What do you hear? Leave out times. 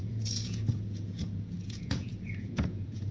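Paper-wrapped coins being handled and set down: a brief paper rustle and a few sharp clicks, over a steady low hum.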